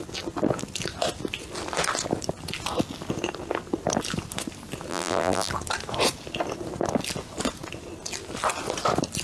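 Close-miked eating of a soft, creamy cheese-cream cake: irregular wet mouth smacks and clicks as large spoonfuls are taken and chewed, with a metal spoon scooping and scraping in a plastic tub.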